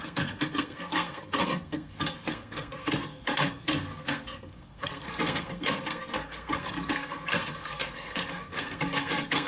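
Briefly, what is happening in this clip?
Clamp of a desk-clamp monitor stand being screwed tight from under the desk: a long run of rapid mechanical clicking and grinding from the turning screw.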